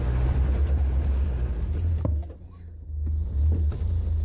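Land Rover Discovery's engine running low and steady as it drives through deep mud, with a rushing noise over the first two seconds and a brief drop in level a little past halfway.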